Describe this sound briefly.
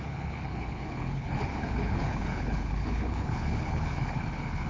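Diesel engine of a plow-equipped dump truck running.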